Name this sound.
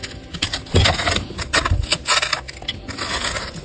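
knife cutting foam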